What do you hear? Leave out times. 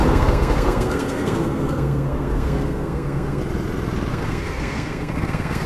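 Motorcycle engine idling close by with a fast, even low pulse.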